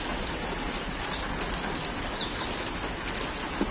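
Rain falling steadily, with scattered drops ticking on nearby surfaces.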